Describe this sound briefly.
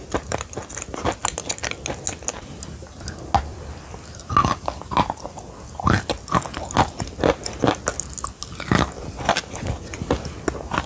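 A chunk of white clay coated in wet grey clay being bitten and chewed, with many sharp crunches at irregular intervals.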